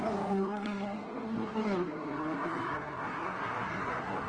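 Aston Martin DB9's V12 engine accelerating as the car drives past and away, its pitch rising and then dropping about one and a half seconds in.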